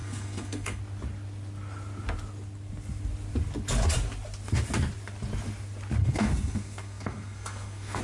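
Footsteps and knocks on the old timber deck boards of a wooden ship's narrow corridor: a few short thuds about a half, three and a half, four and a half and six seconds in, over a steady low hum.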